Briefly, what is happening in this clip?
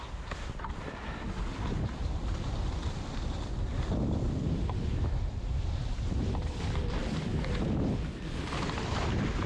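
Wind buffeting the microphone of a moving skier's camera.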